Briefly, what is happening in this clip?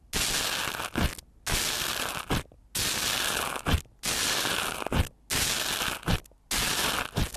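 Bubbly slime crackling and popping as a metal tool is pressed into it, in a run of short bursts with brief silences between them.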